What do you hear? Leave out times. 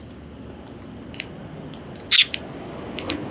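Eurasian tree sparrows chirping.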